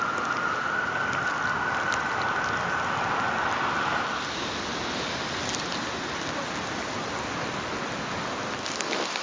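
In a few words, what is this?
fountain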